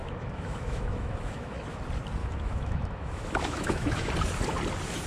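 Steady low rumble of wind on the microphone over moving river water, with a few faint ticks about two-thirds of the way through.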